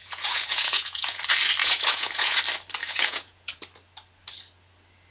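Foil wrapper of a baseball card pack crinkling as it is torn open and the cards are pulled out, for about three and a half seconds, followed by a few short clicks as the cards are handled.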